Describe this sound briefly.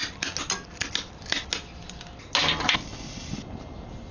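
Flank steak pinwheels searing on hot charcoal grill grates.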